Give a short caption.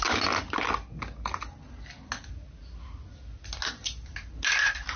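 Velcro joins of plastic toy fruit being pulled apart.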